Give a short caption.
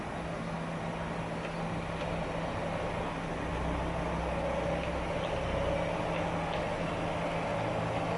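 HO-scale KiHa 58 model diesel railcar running on its track, its motor and wheels giving a steady hum and rumble that grows gradually louder as it pulls away from the station, with scattered light clicks.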